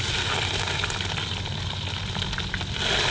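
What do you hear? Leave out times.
Large chunks of onion frying in hot rendered lamb fat and butter in a cast-iron kazan.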